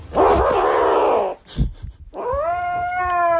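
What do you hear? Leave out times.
Domestic cat giving three long, drawn-out yowls, each bending in pitch, the first with a rough, harsh edge.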